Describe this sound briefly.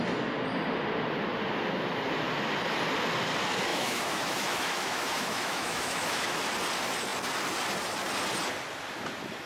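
Tohoku Shinkansen high-speed train, led by a red-nosed E6-series Komachi set, coming out of a tunnel hood and running past at speed.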